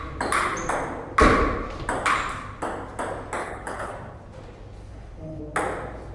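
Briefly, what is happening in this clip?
Table tennis ball clicking back and forth off paddles and table in two long rallies.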